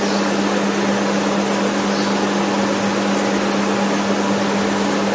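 Steady low electrical hum over an even hiss of room noise, with faint marker strokes on a whiteboard about half a second and one and a half seconds in.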